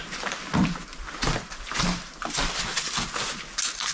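Scattered knocks and clunks from handling the hatch of a mini excavator's engine compartment while opening it, over faint rustling. The sharpest knock comes about three-quarters of a second in, with smaller ones around two seconds and near the end.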